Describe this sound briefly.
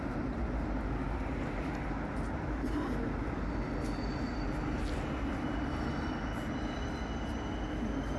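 Steady low rumble of a light-rail tram and city traffic.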